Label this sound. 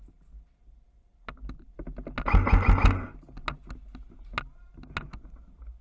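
airsoft gun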